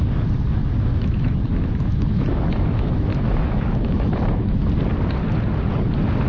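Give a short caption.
Wind rumbling on the microphone of a camera riding on a moving Tata Altroz, over the noise of its tyres on a wet road, with scattered sharp ticks throughout.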